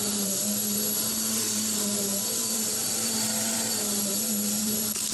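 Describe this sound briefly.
Bissell upright vacuum cleaner running with a steady hum that wavers in pitch as it is pushed.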